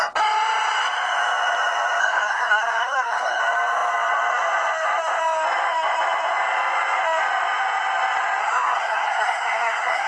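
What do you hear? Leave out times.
Rooster crowing.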